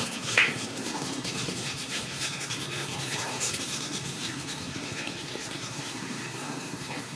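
Pug puppies' claws scratching and pattering on a concrete floor as they play, faint and scratchy. A brief, louder high-pitched sound comes about half a second in.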